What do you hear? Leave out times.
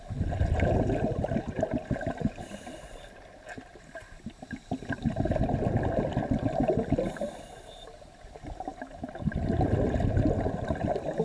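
Scuba divers' exhaled breath bubbling out of their regulators, heard underwater.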